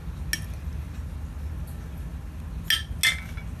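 A kitchen utensil clinking against a dish while salsa is served onto tostadas: one faint clink about half a second in, then two sharp clinks close together near the end.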